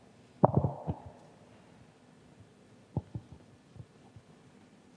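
Microphone handling noise: a cluster of muffled thumps about a second in, then a few softer separate knocks.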